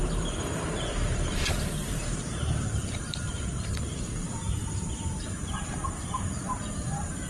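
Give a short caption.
Outdoor ambience of birds chirping over a low steady rumble.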